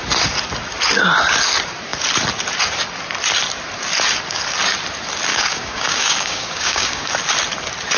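Footsteps crunching through dry fallen leaves and twigs at a walking pace, each step a sharp crunch, about one to two a second.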